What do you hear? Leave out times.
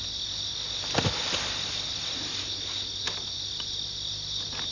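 Crickets chirring steadily as night ambience, with a few faint scattered clicks and knocks over it.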